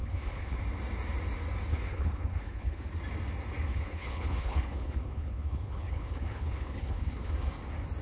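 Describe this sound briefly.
Freight cars of a double-stack container train rolling past: a steady, continuous rumble of steel wheels on rail.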